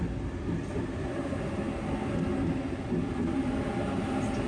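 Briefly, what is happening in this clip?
Series 2 Waratah suburban electric train pulling out of the platform, its wheels clacking over rail joints in a run of knocks.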